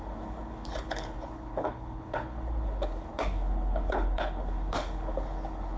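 Handling noise from a plastic FPV goggle: a series of light clicks and taps as its battery is pushed into the compartment and the goggle and its antenna are handled, over a faint steady hum.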